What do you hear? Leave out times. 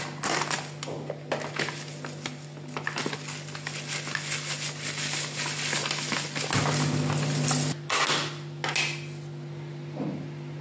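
Plastic cake-mix bag crinkling as it is handled and emptied into a plastic mixing bowl, with scattered light knocks of things set down on the counter.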